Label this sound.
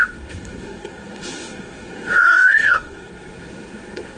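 whistling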